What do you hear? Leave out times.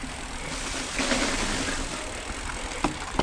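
Ibis Ripley full-suspension mountain bike ridden on a dirt trail: a steady rolling noise from the tyres and bike, with several sharp knocks from bumps.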